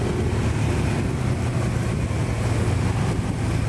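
Motorcycle engine running steadily while riding, with a steady road-noise hiss over its low hum.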